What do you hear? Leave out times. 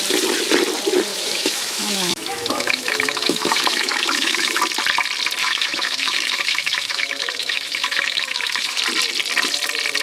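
Sliced onions deep-frying in oil in a large aluminium pot, sizzling steadily, with a steel ladle scraping and clicking against the pot as the onions are stirred and lifted out. The onions are fried brown and crisp.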